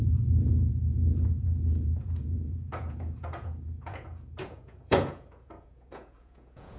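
A low droning rumble fades away, a few soft knocks and rustles follow, and then an interior door swings shut with one loud thud about four and a half seconds in, followed by two faint clicks. A steady hiss starts near the end.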